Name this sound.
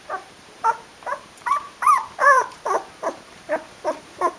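puppy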